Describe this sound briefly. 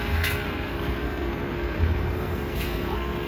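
A small engine or motor runs steadily, a constant droning hum that wavers slightly in pitch, with irregular low rumbles from wind on the microphone.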